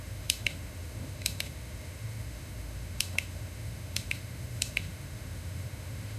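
Button on a small key-fob remote clicking, each press a quick double click, five times at irregular intervals, switching the toy arc reactor's lights. A faint steady hum of room noise underneath.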